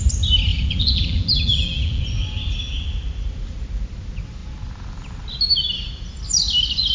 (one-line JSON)
{"title": "Morning sounds in Lagoni di Mercurago natural park.", "date": "2010-03-28 17:30:00", "description": "Italy, Arona. Nature park. Robin singing, airplane flying over, distant churchbell.", "latitude": "45.74", "longitude": "8.55", "altitude": "310", "timezone": "Europe/Berlin"}